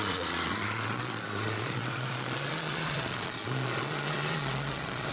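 Toyota Land Cruiser HDJ80's 4.2-litre turbo-diesel straight-six working under load as the tilted truck crawls through deep ruts, the revs climbing briefly twice.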